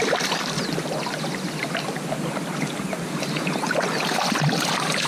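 Hooked mullet splashing at the water's surface as it is reeled in. Scattered small splashes, then a louder run of splashes about four to five seconds in.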